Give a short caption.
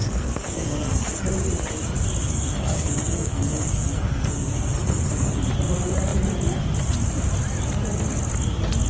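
Crickets chirping in a steady high-pitched chorus that pulses and breaks off now and then.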